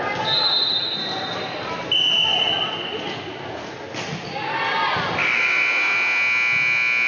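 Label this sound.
scoreboard buzzer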